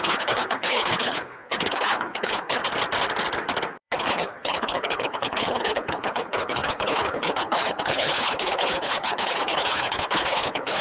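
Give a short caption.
Long strings of firecrackers going off in a continuous, rapid crackle of bangs, broken by a few momentary gaps where the sound drops away.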